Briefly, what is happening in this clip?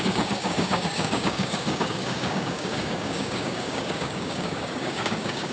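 Steam train passing at speed.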